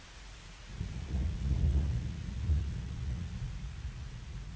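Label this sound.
thunderstorm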